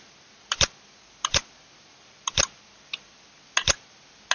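Computer mouse clicking: five sharp clicks, each a quick double tick, spread a second or so apart.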